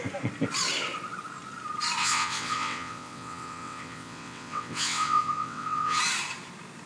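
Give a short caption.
A small home-built wheeled robot's electric drive and steering motors.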